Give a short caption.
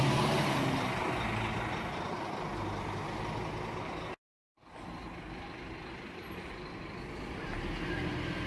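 A large diesel bus engine pulling away and passing, rising in pitch as it accelerates.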